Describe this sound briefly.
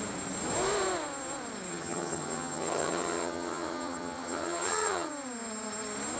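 Brushless motors and propellers of a ZMR 250 racing quadcopter, heard from its onboard camera, whining in flight. The pitch rises and falls quickly and constantly as the throttle changes.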